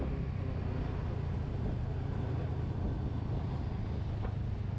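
Motorcycle running steadily while being ridden, with a constant low rumble of engine and road noise.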